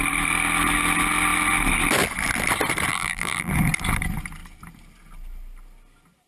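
Motorcycle engine running at a steady pitch, then a crash about two seconds in: the engine sound cuts out and a series of knocks and clattering impacts follows over the next two seconds as the bike goes down, after which the noise fades away.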